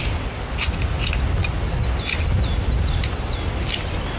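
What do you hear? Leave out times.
Outdoor ambience.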